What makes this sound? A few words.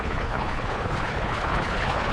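outdoor ambience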